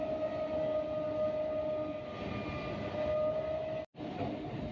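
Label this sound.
train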